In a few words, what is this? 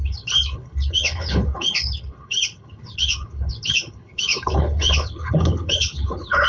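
rooster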